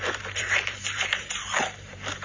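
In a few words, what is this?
ice chewing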